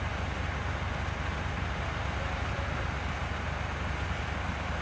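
Caterpillar tracked excavator's diesel engine running steadily as it holds a suspended concrete panel, a low even rumble.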